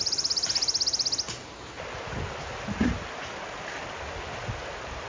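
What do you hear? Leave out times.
Shallow rocky river flowing over stones, a steady rush of water.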